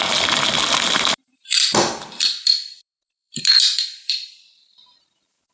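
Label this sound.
glass jar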